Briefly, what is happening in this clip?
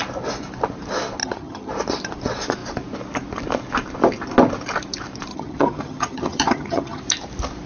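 Close-miked mouth sounds of a person chewing food: many small, irregular clicks and smacks.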